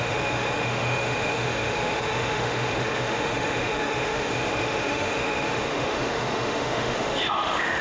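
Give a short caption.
Sotetsu 7000 series electric train standing at rest: a steady hum and whir of its onboard equipment, with a few thin steady tones over it.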